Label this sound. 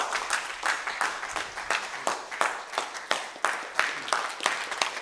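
applause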